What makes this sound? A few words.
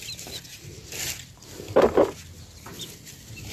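chicken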